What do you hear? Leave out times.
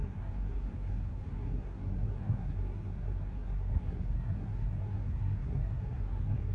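Steady low rumbling hum of running machinery that holds unchanged throughout, with faint steady tones above it.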